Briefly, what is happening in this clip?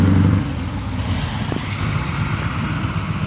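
Scania R560's V8 diesel with open straight-pipe exhaust stacks, pulling away under load.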